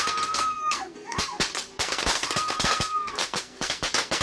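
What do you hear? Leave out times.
A long string of firecrackers going off in rapid, continuous crackling pops.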